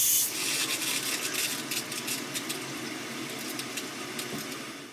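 Water hissing and rushing through a John Guest stop valve and quarter-inch tubing as the valve is opened to feed the drinking water purifier. It starts suddenly and loud, eases off gradually, and cuts off abruptly near the end.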